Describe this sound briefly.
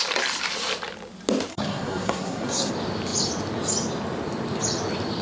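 Liquid being poured and stirred in kitchenware, with dense clinks of utensils against dishes.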